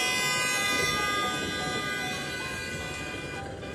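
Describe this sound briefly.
Horn of a hi-rail pickup truck pulling away along the rails: a couple of short toots.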